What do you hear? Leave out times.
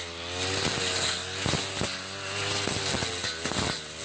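Backpack brush cutter's small petrol engine running at high speed, its pitch rising and falling continually as the blade sweeps back and forth through thick grass.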